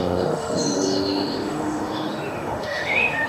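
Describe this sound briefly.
Several birds chirping and calling in short, repeated high notes over a low steady hum.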